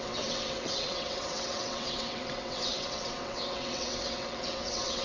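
CNC slotting machine running: a steady electric hum with several constant tones, and a hiss that swells and fades roughly once a second.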